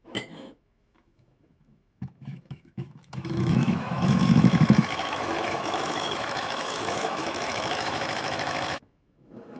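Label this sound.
hand mixer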